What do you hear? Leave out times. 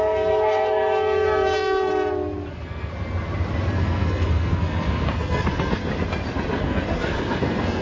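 Norfolk Southern freight train.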